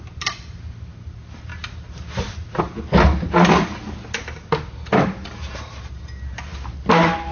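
Several clunks and knocks as a MerCruiser Alpha One Gen 2 sterndrive outdrive is shifted and worked by hand on its transom mount. The loudest knock comes near the end and leaves a ringing tone.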